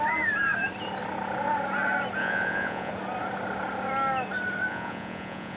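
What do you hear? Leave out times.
Penguins calling.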